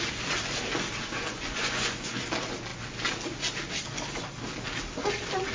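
Irregular rustling and scratching on a bedsheet as two-day-old vizsla puppies crawl and jostle against their nursing mother, with faint thin puppy squeaks near the end.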